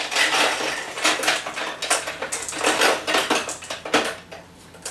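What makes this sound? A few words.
plastic toy pieces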